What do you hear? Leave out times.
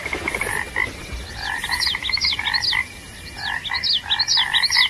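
A chorus of frogs calling.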